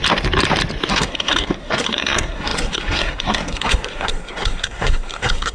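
Footsteps crunching and scuffing on a dirt and gravel trail, many irregular sharp steps.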